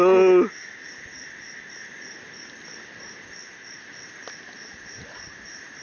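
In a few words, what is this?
insects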